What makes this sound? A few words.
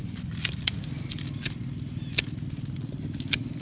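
rooster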